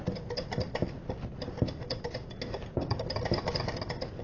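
Wire whisk stirring thick barbecue sauce in a glass bowl, its wires clicking and scraping against the glass in a quick, uneven rhythm.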